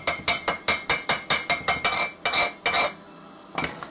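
Slag hammer chipping slag off a fresh stick weld on quarter-inch steel diamond plate: a fast run of sharp metal strikes, about five a second, with a steady metallic ring under them. The strikes stop about three seconds in, and a couple of lighter taps follow near the end.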